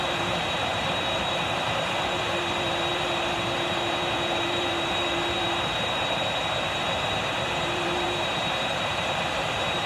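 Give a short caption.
Airliner turbofan engine running steadily with a loud roar and a high whine.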